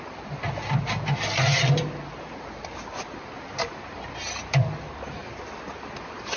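Metal clanks and scraping from a small steel wood stove and its stovepipe sections being handled and fitted together: a burst of knocks with a scrape about one and a half seconds in, single clicks a few seconds later, and another cluster of knocks near the end.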